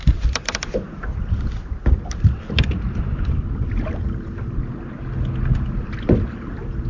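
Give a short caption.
Wind buffeting the microphone and small waves slapping against a bass boat's hull, with scattered clicks and taps from a spinning rod and reel being cast and retrieved.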